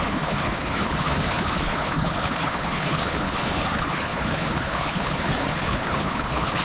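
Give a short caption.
Steady rushing of water pouring out of an outlet pipe into a river, churning at the surface.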